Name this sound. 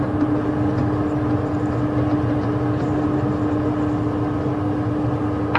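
appliance hum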